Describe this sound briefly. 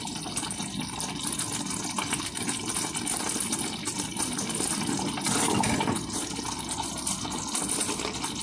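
Kitchen sounds: a steady watery hiss with frequent small clicks and a few louder knocks.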